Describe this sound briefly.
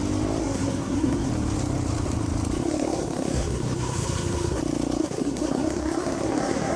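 Voge 300 Rally's single-cylinder engine running under way on a gravel track, its pitch rising and falling over and over as the throttle opens and closes and gears change.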